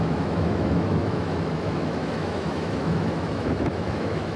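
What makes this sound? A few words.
tornado wind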